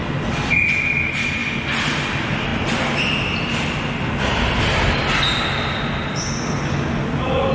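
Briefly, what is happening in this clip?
Ball hockey game play: sharp clacks of sticks and ball.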